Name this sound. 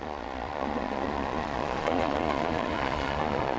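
freight train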